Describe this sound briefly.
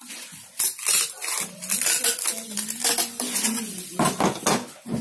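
Tin snips cutting through a large abrasive cutting disc, making irregular runs of sharp snaps and crackles as the blades bite and the disc breaks, with short pauses between cuts.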